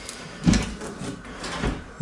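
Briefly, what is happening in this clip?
A cupboard door being opened, with clicks and rubbing as it swings open.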